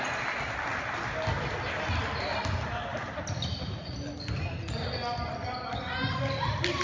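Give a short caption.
Indoor basketball game in a gymnasium: a ball bouncing on the hardwood floor, sneakers squeaking, and spectators and players shouting in the echoing hall.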